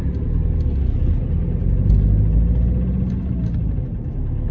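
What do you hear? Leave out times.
A car driving, heard from inside: a steady low rumble of engine and road noise, with the engine's pitch rising and falling gently now and then.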